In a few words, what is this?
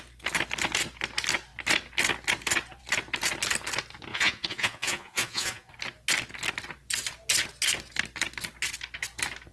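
computer keyboard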